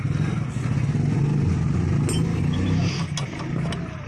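A motor vehicle engine running in the background, swelling and then fading away near the end, with a few light metallic clinks of spanners on the engine's fittings.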